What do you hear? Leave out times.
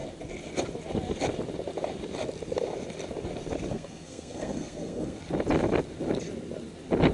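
Gloved hands strapping boots into snowboard bindings: irregular rustling and scraping of gloves, straps and boots against the board and snow.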